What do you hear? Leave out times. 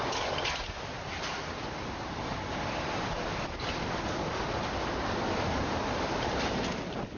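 Category 4 hurricane wind rushing through a building corridor as the back eyewall arrives after the eye, a loud steady noise that buffets the microphone.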